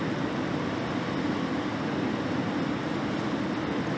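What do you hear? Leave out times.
Steady rumbling machinery noise of a car plant's production line, shifting in character a couple of times.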